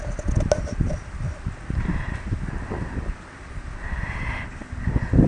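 Electric sewing machine running and stitching a seam, with a sharp click about half a second in.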